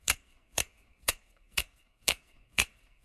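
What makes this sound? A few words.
ticking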